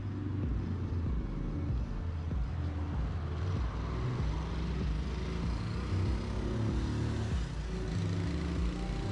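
Wind buffeting the microphone of a moving bicycle: a loud, uneven low rumble that carries on without a break.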